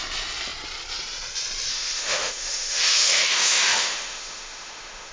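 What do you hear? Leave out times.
Keller 'The Face 3' devil-head firework rocket: the lit fuse hisses.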